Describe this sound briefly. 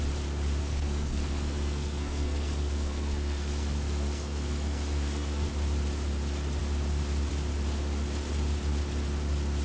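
A jon boat's outboard motor running at a steady speed under way, a constant low drone with wind buffeting the microphone and water noise over it.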